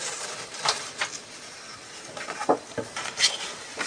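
Sheets of cardstock being handled and set down on a craft mat: a few faint, light taps and paper rustles scattered through the moment.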